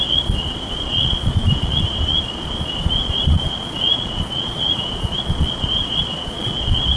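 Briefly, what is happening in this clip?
A continuous high-pitched insect trill, steady and finely pulsing, with soft scattered low rumbles underneath.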